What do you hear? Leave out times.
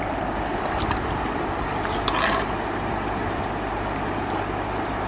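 River water lapping and sloshing at the shallows, with scattered small splashes and knocks, the loudest late on, over a steady low hum.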